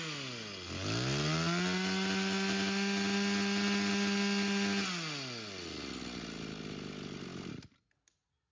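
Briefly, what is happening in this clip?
Mitsubishi TB26 26cc two-stroke brush cutter engine idling.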